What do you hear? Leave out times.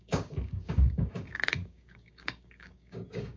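A brown tabby cat eating from a glass bowl, chewing its food in irregular clicks, with louder bouts of crunching now and then.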